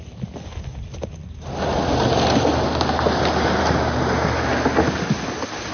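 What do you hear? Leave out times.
A few light clicks of handling.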